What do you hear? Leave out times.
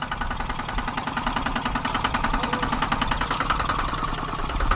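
Kubota ZT140 walk-behind tractor's single-cylinder diesel engine running with a fast, knocking chug as it drives through wet rice stubble and mud.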